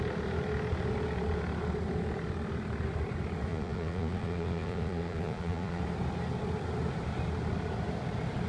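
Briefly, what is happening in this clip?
Small motors of several bumper boats running together, a steady engine drone with a constant hum.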